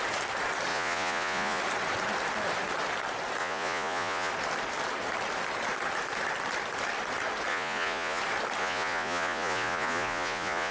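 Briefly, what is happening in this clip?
Audience applauding: a dense, steady mass of many hands clapping, following the close of an orchestral passage.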